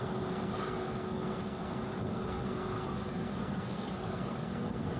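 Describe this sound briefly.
Steady engine and road noise heard from inside a moving vehicle driving along a paved road.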